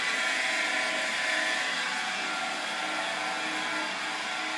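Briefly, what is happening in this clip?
Homemade 12-inch flat lap running: a 1/2 HP Leeson motor turning a steel disc through a pulley reduction, a steady motor whir with a hum under it and hiss on top.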